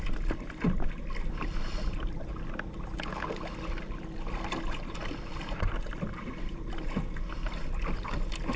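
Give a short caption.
Sea water sloshing and splashing against the hull and outrigger float of a small outrigger boat, with a steady rush of water and wind and scattered light knocks.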